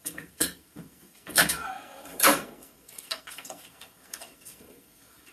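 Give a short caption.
Metal clicks, clunks and knocks of an AR-15 upper receiver being handled and set onto a receiver fixture in a bench vise. There are a handful of sharp knocks.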